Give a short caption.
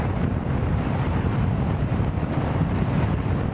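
Steady rush of airflow over the onboard camera's microphone on a Sky Surfer 2000 mm RC glider gliding with its motor off.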